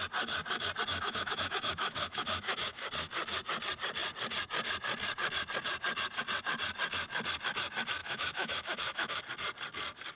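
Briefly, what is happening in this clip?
A folding pruning saw (a cheap Stedi hand saw) cutting through a thick branch with quick, even back-and-forth strokes.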